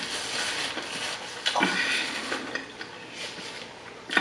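Close-miked chewing of fried chicken: soft, wet mouth sounds with a few brief crunchy clicks, the plainest about two seconds in and near the end.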